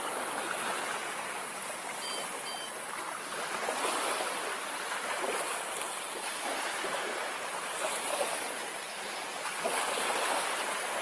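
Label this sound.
waves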